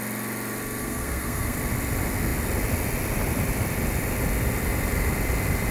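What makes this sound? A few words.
refrigeration compressor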